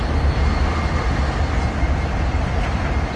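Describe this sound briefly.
Freight train locomotives, among them a GE ES44AC diesel-electric, passing with a steady heavy rumble and a thin high whine running through it.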